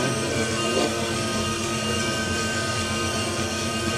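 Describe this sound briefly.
Electric drive motor turning a ZF 5HP24 automatic gearbox in fifth gear, with the wheels spinning freely off the ground at a steady speed. It gives a steady hum of several fixed tones over a constant whirr of gears and tyres.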